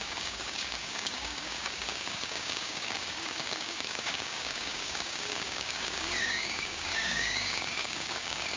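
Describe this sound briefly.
Steady rain falling, an even hiss.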